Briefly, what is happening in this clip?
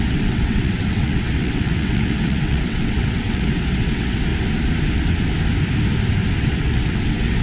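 Heavy waterfall pouring down close by: a loud, steady rushing of falling water.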